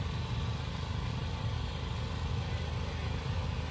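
A small engine running steadily with an even, low hum.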